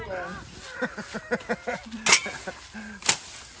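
People talking, with two sharp chops about a second apart in the second half: a machete striking cassava stems.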